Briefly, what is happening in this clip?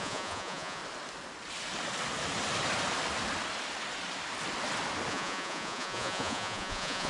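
Small waves breaking and washing up a sand-and-pebble beach.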